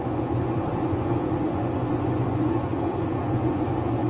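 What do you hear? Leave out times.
A fan motor running steadily: a low hum with a few steady tones under it.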